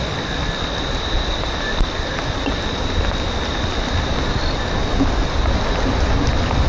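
Night insects, crickets among them, trilling without a break on one high note, over a steady rain noise with scattered drops ticking.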